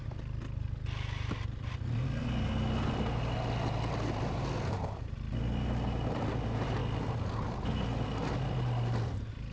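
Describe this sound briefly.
1997 Polaris Sportsman 500 ATV engine (a four-stroke single) running under load while pushing a snow plow.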